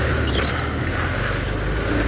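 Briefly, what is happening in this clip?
Engine of an open safari game-drive vehicle running steadily as it drives along a dirt track.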